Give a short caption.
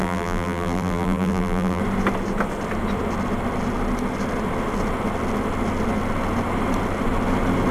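Steady engine drone and road noise inside a moving vehicle's cab, the engine pitch stepping down a few times.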